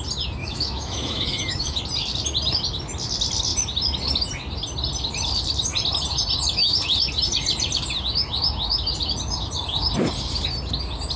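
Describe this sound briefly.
Garden birdsong: a dense chorus of quick chirps and trills from several birds.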